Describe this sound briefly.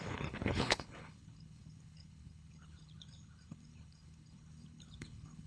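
Crickets chirping steadily in a fast, even pulse.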